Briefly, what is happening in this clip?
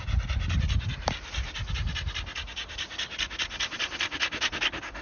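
Husky panting close by in a quick steady rhythm.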